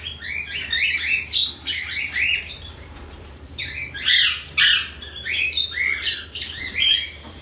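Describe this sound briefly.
Caged pet birds chirping and squawking.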